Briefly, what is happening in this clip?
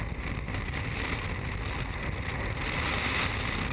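Steady, loud rush of freefall wind buffeting the camera's microphone as a skydiver falls at speed.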